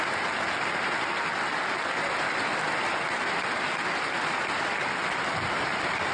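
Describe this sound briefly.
Audience applauding steadily.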